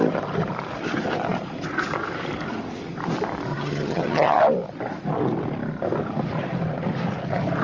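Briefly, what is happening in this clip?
A pride of lions feeding on a wildebeest kill, growling and snarling over the carcass as they compete for the choicest portions. The snarling comes in uneven surges.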